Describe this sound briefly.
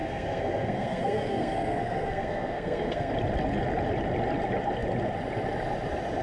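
Underwater ambience heard through a diving camera's housing: a steady, muffled rushing noise.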